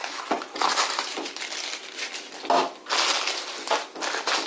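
Tissue paper crinkling and rustling as wrapped accessories are handled and lifted out of a cardboard box. There is a short knock at the start and a louder sharp knock a little under three seconds in, the loudest sound.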